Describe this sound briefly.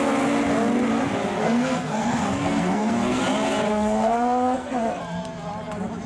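Rallycross cars racing, engines revving up and falling back again and again through gear changes.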